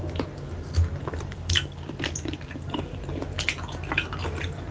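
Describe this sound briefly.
Close-miked eating sounds of spotted babylon snails (keong macan) in balado chili sauce: wet sucking and smacking as the meat is drawn from the shells, with chewing and irregular sharp clicks of the shells being handled.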